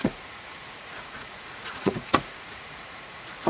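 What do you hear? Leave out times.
Irregular knocks, clicks and rustles of boots, clothing and wooden poles as a person climbs onto a raised log bed and settles down on it, over a steady outdoor hiss.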